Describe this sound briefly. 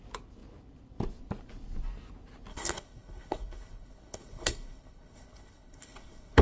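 Trading cards and wrappers being handled.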